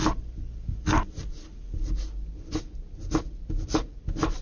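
Kitchen knife chopping an onion on a plastic cutting board: a sharp knock of the blade against the board about every half second, slightly uneven.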